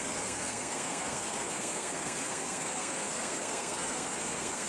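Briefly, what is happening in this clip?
Heavy rain falling steadily, a dense even hiss of drops splashing on wet paving, puddles and water spilling off roof edges.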